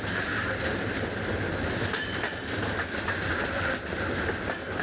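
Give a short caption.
Passenger train wheels rolling over jointed track, heard from a moving coach: a steady rumble with an irregular clickety-clack of wheels striking rail joints and points.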